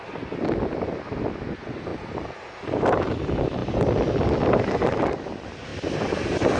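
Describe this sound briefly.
Boeing 737 jet landing.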